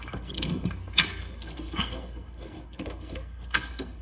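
Hands working hoses and fittings in a car's engine bay: irregular clicks, knocks and rattles, with two sharper clacks, one about a second in and one near the end.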